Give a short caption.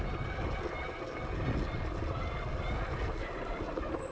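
Riding noise from a bike on a dirt trail.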